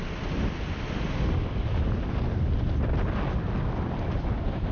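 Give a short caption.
Wind buffeting the microphone of a bicycle-mounted action camera while riding, mixed with the steady noise of city traffic.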